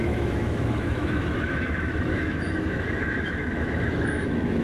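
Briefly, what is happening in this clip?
Amtrak single-level stainless-steel passenger cars rolling past close by: the steady, loud rumble and clatter of steel wheels on the rails.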